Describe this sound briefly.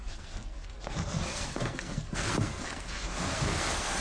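Boxes being handled while moving in: a few dull knocks and thumps over a steady background hiss.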